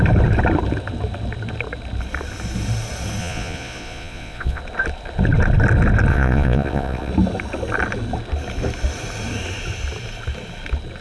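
Muffled underwater sound heard through a camera housing: a diver's exhaled bubbles rumble twice, about six seconds apart, with small clicks and water noise between.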